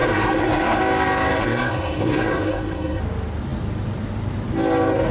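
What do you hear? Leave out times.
Train horn sounding.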